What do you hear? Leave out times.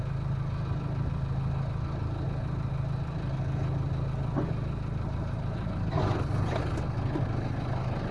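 Boat engine idling with a steady low hum.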